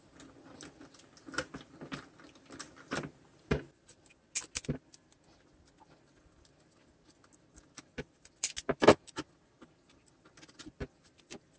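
Vinyl electrical tape being pulled off the roll and wrapped around soldered wire joints. It comes as scattered crackles and sharp ticks, with louder clusters about five and nine seconds in.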